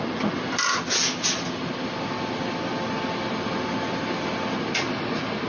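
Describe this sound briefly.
Inside a city bus, the engine idling steadily while the doors close.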